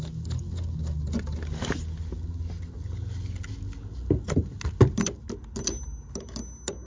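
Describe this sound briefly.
Clatter and knocks of tools and objects being handled in a car's trunk.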